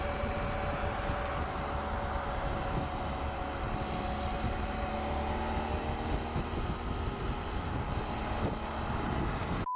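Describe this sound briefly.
BMW F800 GSA's parallel-twin engine running at a steady highway cruise, with wind rumble on the microphone.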